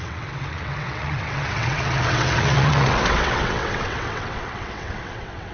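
1966 Chevrolet Corvair Corsa Turbo's turbocharged air-cooled flat-six driving past. Its steady engine note and road noise grow to their loudest about halfway through, the engine tone drops away as the car passes, and the sound fades as it moves off.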